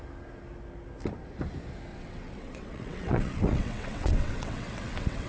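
Someone getting into the driver's seat of a 2017 Toyota Camry: a low steady rumble, then a few knocks and rustles and one loud thud about four seconds in.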